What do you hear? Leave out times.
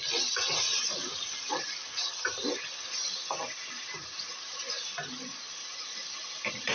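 Wooden spoon stirring chopped tomatoes and onions frying in oil in a dark coated pot: a faint sizzle under scattered scrapes and knocks of the spoon against the pot.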